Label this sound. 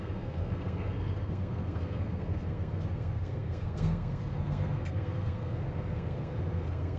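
dump truck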